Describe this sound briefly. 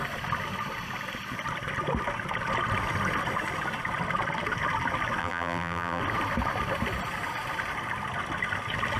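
Underwater ambience picked up by a diver's camera in its waterproof housing: a steady rushing hiss of water and bubbles.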